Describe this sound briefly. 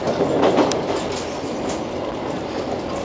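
Passenger train running, heard from inside the coach: a steady rumble of wheels on rail with scattered clacks as the wheels cross rail joints.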